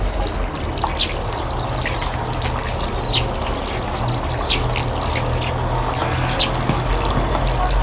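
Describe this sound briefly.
Sparrows chirping: short, sharp chirps at irregular intervals, several close together at times, over a low steady hum.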